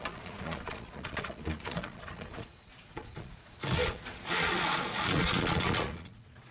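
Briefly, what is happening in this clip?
Scattered clicks and knocks of interior trim and tools being handled in a car's dashboard.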